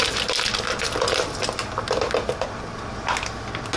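Plastic pouch of six-bean medley crinkling in the hands as the beans are squeezed out. A dense crackle that thins to a few scattered ticks after about two and a half seconds.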